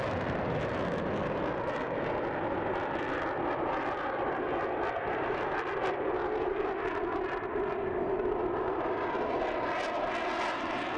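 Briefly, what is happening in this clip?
Eurofighter Typhoon's twin EJ200 turbofan jet engines running at display power, a loud, continuous jet noise.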